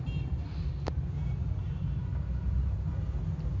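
Steady low rumble inside a car's cabin, with one sharp click about a second in.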